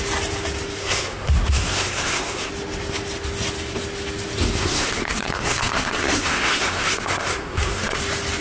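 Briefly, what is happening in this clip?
Paper towel rubbing a white cream cleaner over a glass-ceramic cooktop surface, faint, with a few light clicks and knocks. A steady faint hum runs underneath.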